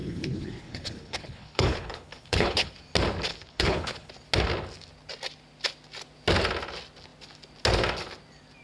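A series of heavy, hollow thuds against a large plastic wheeled waste container, about seven blows spread irregularly over several seconds.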